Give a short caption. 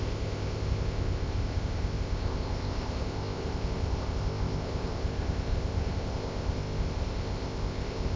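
Caterpillar C13 ACERT inline-six diesel of a 2009 NABI 416.15 (40-SFW) transit bus, heard from the rear seats inside the bus as it runs along with a steady low rumble.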